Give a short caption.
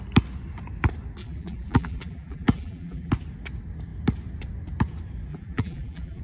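Basketball being dribbled on an asphalt court.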